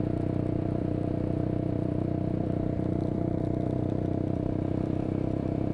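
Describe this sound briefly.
Motorcycle engine running at a steady cruising speed, heard up close from the rider's own bike.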